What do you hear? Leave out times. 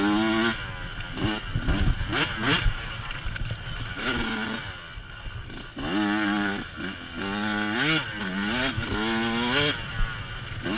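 Yamaha YZ125 two-stroke single-cylinder dirt bike engine revving up and dropping off again and again as it is ridden hard along a rough trail, with knocks and rattles from the bike over bumps.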